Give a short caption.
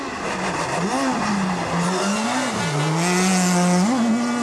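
Rally car engines revving hard and falling back through quick gear changes as the cars drive a stage, over several separate passes.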